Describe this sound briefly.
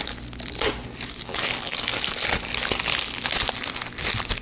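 Clear plastic wrap crinkling and tearing as it is pulled off a moulded plastic light, in irregular crackles with a few sharper snaps.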